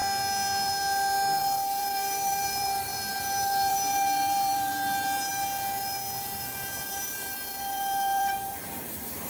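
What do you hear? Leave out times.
CNC router spindle whining at a steady high pitch as it cuts a wood panel, over a hiss of blown air clearing the dust.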